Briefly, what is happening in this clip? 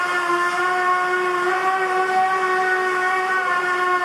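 Construction machinery making a loud, steady, high-pitched whine on one pitch with overtones, wavering slightly but never stopping.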